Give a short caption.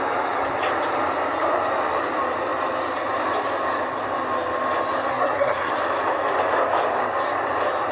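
Komatsu PC200-8 hydraulic excavator working, its diesel engine and hydraulics making a steady, unbroken drone.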